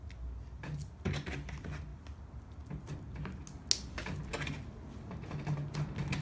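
Yellow glue slime being pressed and kneaded by hand with a block of soft clay to make butter slime: irregular sticky clicks and pops, with one sharper snap about four seconds in.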